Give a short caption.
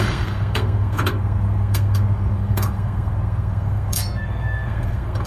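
Screwdriver backing out the screws of a pellet grill's factory controller from its sheet-metal hopper box: scattered light clicks and ticks.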